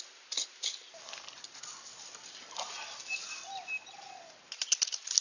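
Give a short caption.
Black plastic around a shrub's root ball crinkling and tearing as gloved hands work it.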